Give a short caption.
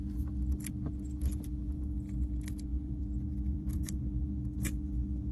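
Dwarf hamster nibbling and crunching dry food from a ceramic bowl.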